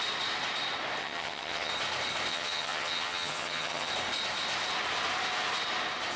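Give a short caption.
Experimental percussion on sound sculptures.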